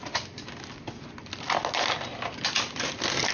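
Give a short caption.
Irregular rustling and crinkling of a paper instruction sheet, with clicks and knocks of plastic toy parts being handled.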